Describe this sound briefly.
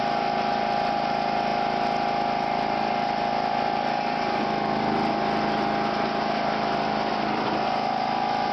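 John Deere LX176 lawn tractor engine running steadily under load, heard from the driver's seat while the tractor plows slush. The engine note holds level.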